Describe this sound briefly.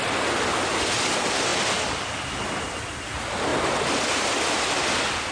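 Small waves washing onto a beach.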